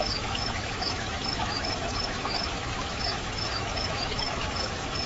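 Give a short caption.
Steady rush of flowing water, like a stream.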